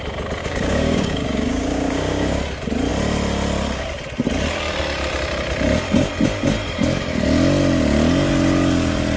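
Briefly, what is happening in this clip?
2022 Beta RR 300 two-stroke single-cylinder enduro engine revving up and down under load as it is ridden off-road, its pitch rising and falling again and again as the throttle is worked.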